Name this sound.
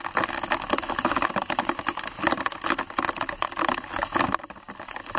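motorcycle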